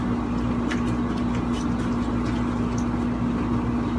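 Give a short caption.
A steady mechanical hum with a constant low tone, unchanging throughout, with a few faint clicks scattered through it.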